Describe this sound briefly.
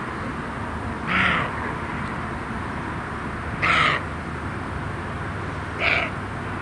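Roe deer barking.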